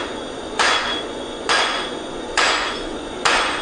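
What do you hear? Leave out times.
Sledgehammer blows struck by a striker onto a smith's handled tool on a white-hot steel block on the anvil, forging a spoon swage by hand.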